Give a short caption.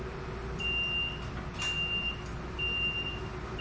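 Interior running noise of a Siemens S70 streetcar: low rumble and a steady electric hum, with motor whine gliding in pitch as it slows to a stop.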